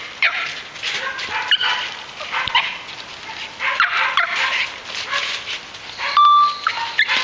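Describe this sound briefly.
Young squirrel-dog pup barking and yipping in many short calls, coming in quick, irregular runs.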